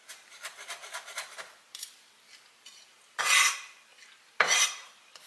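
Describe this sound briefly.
Chef's knife dicing carrot on a wooden cutting board.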